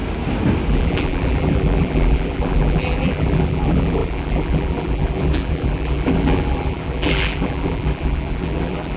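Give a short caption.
Cabin noise inside a moving JR Central 211 series electric train: a steady low rumble of wheels and running gear.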